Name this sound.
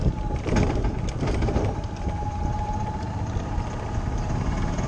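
utility vehicle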